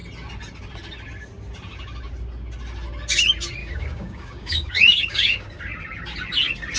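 Cockatiels chirping and calling. The calls are sparse at first, louder from about halfway, and come thick and fast near the end.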